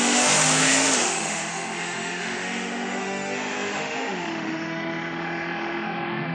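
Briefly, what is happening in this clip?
First-generation Chevrolet Camaro drag car engine idling with a heavy rumble.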